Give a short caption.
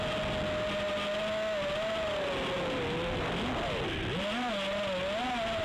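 FPV quadcopter's motors and propellers whining steadily over a hiss.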